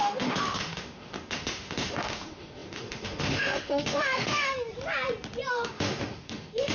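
Small handheld fireworks crackling with rapid, irregular sharp pops, with voices talking over them in the middle and near the end.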